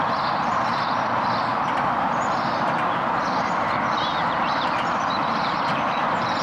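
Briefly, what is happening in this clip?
Outdoor background ambience.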